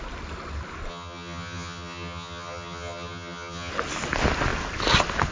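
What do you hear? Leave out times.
Small shallow stream running with a steady hiss.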